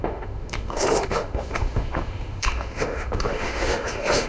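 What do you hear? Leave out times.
Close-up eating sounds of a man chewing and biting mouthfuls of smoked pork with bamboo shoot and rice.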